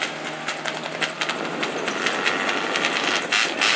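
Engines of several front-wheel-drive stock cars running at low speed together in a pace lineup: a steady engine drone with scattered crackles.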